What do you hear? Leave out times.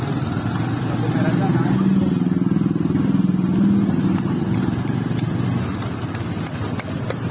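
Suzuki motorcycle engine running steadily as it pulls a sidecar becak along a road.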